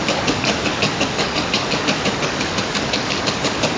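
Felting needle stabbing repeatedly through wool into a foam pad: faint, quick, even pokes, about six a second.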